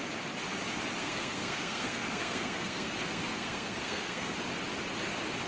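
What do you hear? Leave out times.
River water rushing over bedrock ledges in a steady rush.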